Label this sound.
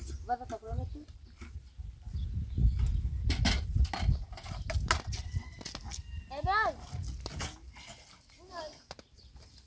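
glasses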